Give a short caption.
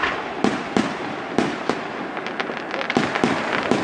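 Aerial firework shells bursting.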